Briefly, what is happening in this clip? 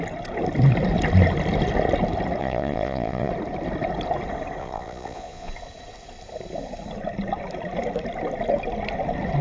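Scuba diver breathing through a regulator underwater.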